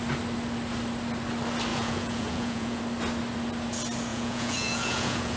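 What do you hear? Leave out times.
Track tamping machine at work: its engine and hydraulics run with a steady low drone and a constant high whine.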